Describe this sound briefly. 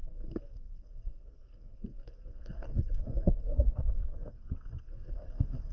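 Muffled water noise heard through an underwater action camera as a diver swims: an uneven low rushing and gurgling.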